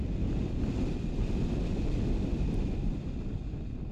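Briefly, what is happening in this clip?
Wind rushing over the microphone of a camera held out in the airflow on a paraglider in flight: a loud, steady low rush.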